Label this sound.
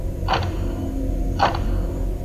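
clock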